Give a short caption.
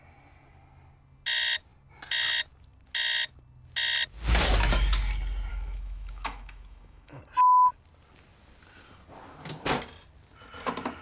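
Alarm clock buzzing in four short bursts.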